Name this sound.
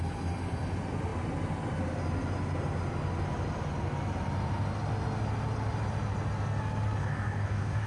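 winch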